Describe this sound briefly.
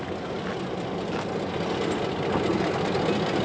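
V/Line Y class diesel-electric locomotive engine running at low throttle as the locomotive rolls slowly closer, with a steady hum that grows louder.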